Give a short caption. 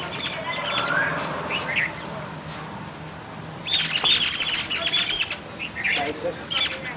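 Birds chirping in repeated bursts of short, high calls.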